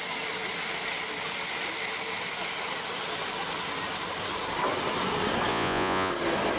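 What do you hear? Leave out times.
Safety valves of the rebuilt Bulleid light Pacific 34046 Braunton blowing off with a loud, steady hiss while the locomotive stands in the station.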